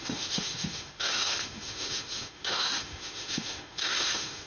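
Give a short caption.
Shovel scraping and turning a heap of sand-and-cement mortar mixed by hand on the ground.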